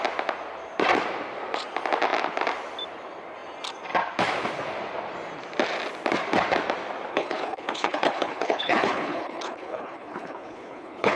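Fireworks display: aerial shells bursting every second or two, some bangs coming in quick clusters of crackles, each fading in echo.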